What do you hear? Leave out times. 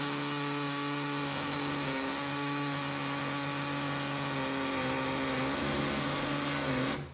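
Electric power tool running steadily while cutting into a car's front-end body panel, its motor pitch wavering slightly as it bears on the work.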